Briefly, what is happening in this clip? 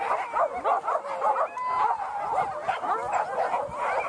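A pack of leashed hunting dogs barking and yelping together, many overlapping high-pitched calls in a continuous, unbroken chorus.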